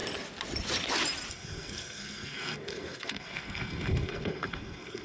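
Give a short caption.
A handful of sharp, separate clicks and knocks from fishing tackle being handled in a boat, over a faint, steady low background.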